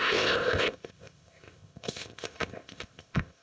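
Handling noise: a loud scraping, rustling burst for about a second and a half, then scattered clicks and knocks, one louder knock near the end, as toy cars and the recording phone are moved about.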